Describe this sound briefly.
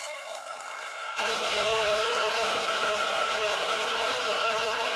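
Electric jointer running and planing a pine 2x4.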